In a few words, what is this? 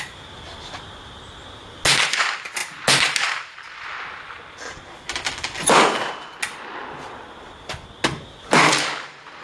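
gunshot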